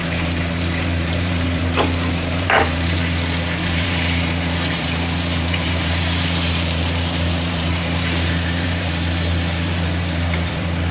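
Chicken sizzling in hot oil in a kadhai as a white cashew, coconut and cardamom paste is poured in and stirred, over a steady low hum. A few sharp knocks of the spatula on the pan come about two and a half seconds in and twice near the end.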